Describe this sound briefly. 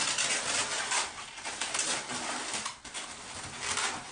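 Latex modelling balloons squeaking and rubbing against each other, with many short squeaks, as a balloon flower is twisted into the centre of a bunch of balloon flowers.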